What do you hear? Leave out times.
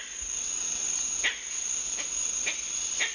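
Forest ambience.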